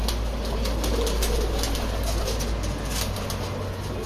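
Domestic pigeons cooing softly in a loft, over a steady low rumble.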